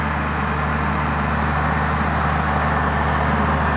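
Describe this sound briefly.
Fendt tractors' diesel engines working under load while pulling precision maize seed drills across a field. First one tractor runs with a faint whine that sinks slightly in pitch.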